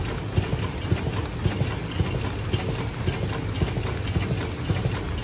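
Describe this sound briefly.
Zipper slider assembly machine running, its vibratory bowl feeder giving a low steady hum while the metal zipper puller tabs rattle and clatter inside it in a dense run of small clicks.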